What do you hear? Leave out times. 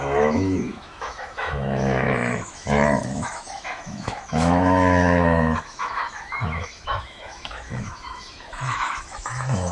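Brown bears growling and roaring over and over as they wrestle. The calls are short and deep.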